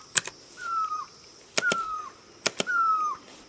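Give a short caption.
A bird calling.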